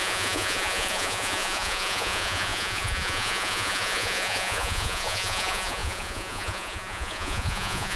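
Shallow ocean surf washing in and out over sand at the water's edge, a steady hiss and wash. Wind starts buffeting the microphone with a low rumble near the end.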